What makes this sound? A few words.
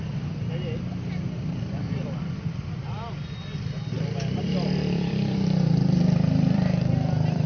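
vehicle engine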